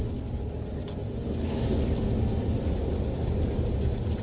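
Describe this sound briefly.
Interior drone of a moving city bus: a steady low engine and road rumble, with a few light clicks and rattles scattered through it.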